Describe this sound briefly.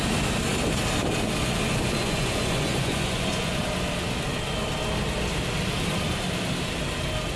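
Loud 260 hp Scania DSC 911 diesel engine of an articulated Scania OmniCity city bus, heard from inside the rear of the bus while driving.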